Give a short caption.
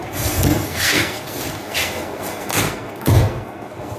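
Knife slicing through packing tape on a large cardboard box, with the cardboard flaps scraping and flexing as they are pulled open, in short irregular strokes.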